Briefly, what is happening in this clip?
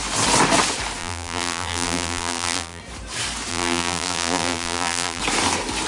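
Jacket fabric rustling as it is pulled on.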